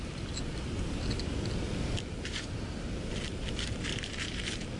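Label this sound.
tackle box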